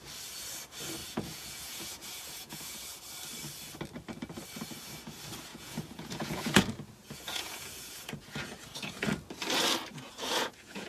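An old t-shirt rag rubbing wax into a decoupaged silver-plated tray in irregular scrubbing strokes, with a single knock about six and a half seconds in.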